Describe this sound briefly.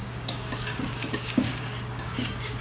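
Wire whisk clinking and scraping against a stainless steel mixing bowl while thick cookie batter is stirred, in a run of quick, irregular strokes.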